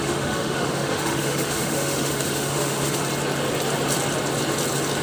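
Alsthom diesel-electric locomotive idling at the platform, a steady low drone that holds even throughout.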